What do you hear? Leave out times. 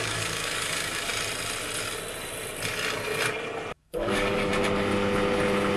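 Benchtop drill press running and drilling holes in a copper busbar clamped in a vise.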